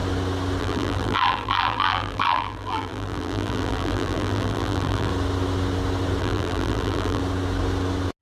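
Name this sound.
dog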